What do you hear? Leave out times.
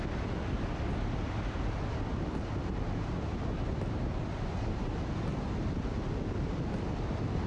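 Steady wind rush on the microphone over the road noise of a motorcycle riding fast through a road tunnel.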